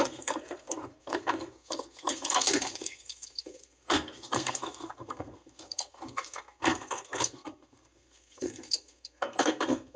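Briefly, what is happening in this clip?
Gloved hands handling and fitting a washing machine's electric motor on its mounting, making irregular metallic clicks, knocks and rattles.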